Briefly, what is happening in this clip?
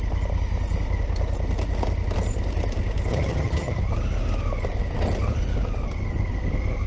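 Honda Africa Twin motorcycle riding along a rough dirt road, its engine running steadily with its note rising and falling a few times, under a heavy low rumble of wind and road noise on the camera microphone.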